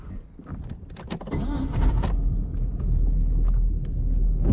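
A boat's engine running underway: a steady, loud, deep rumble that sets in about one and a half seconds in. Before it there are a few light clicks and knocks.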